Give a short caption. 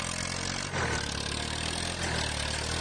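Swaraj 744 FE tractor's three-cylinder diesel engine running while pulling a mouldboard plough.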